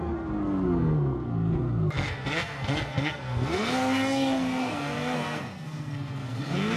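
Snowmobile engines revving, the pitch climbing and dropping repeatedly as the sleds accelerate and let off. The sound changes abruptly about two seconds in, where the shot cuts to another sled.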